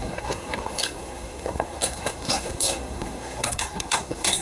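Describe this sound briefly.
A metal fork clicking and scraping against plates as the last noodles and vegetables are scooped up, with close-up chewing and biting sounds in between.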